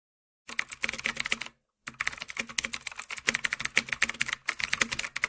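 Rapid typing on a computer keyboard, a dense run of key clicks starting under a second in, with a brief pause about two seconds in.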